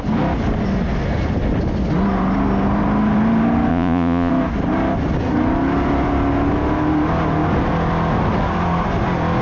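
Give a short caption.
Race car engine running hard, its pitch rising and falling as it accelerates and eases off, over steady wind and road noise.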